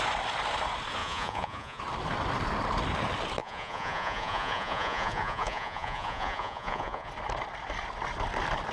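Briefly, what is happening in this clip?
Dog sled runners hissing and scraping over snow while a team of huskies pulls the sled.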